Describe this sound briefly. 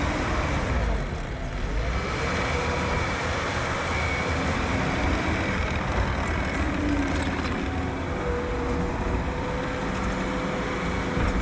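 Heavy construction machine's diesel engine running steadily, its pitch wavering slightly as it works under load.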